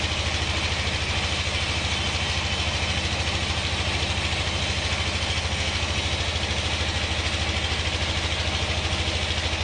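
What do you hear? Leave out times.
Band sawmill running and sawing along a log.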